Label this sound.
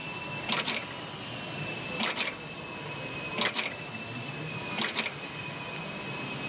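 snap fastening machine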